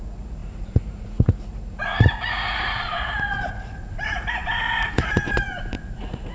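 Hatch gamecock crowing twice, two drawn-out crows in a row, after a few sharp knocks.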